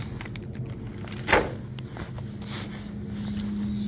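Clear plastic zip-top snack bag rustling and crinkling as it is handled, with one sharper, louder rustle about one and a half seconds in. A steady low hum runs underneath.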